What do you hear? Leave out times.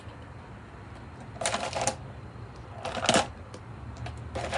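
Glass crystals clicking and rattling as they are handled and set on the canvas.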